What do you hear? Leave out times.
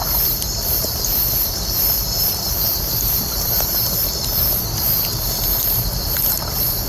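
Night insects chirping in a steady, rapid, high-pitched pulsing chorus, over the occasional sharp crackle and pop of a wood bonfire burning.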